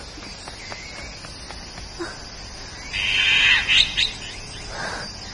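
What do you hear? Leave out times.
Garden nature ambience.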